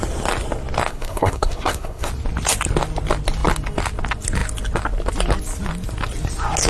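Close-miked eating of chocolate: a crisp bite just after the start, then chewing full of small crunchy crackles, and another loud bite near the end.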